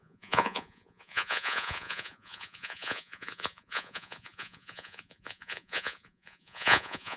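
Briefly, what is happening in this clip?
A Magic: The Gathering booster pack's foil wrapper crinkling and being torn open by hand, along with cards being handled. The rustling comes in bursts.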